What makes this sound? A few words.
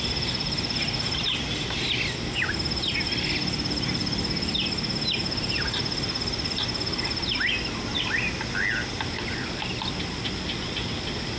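birds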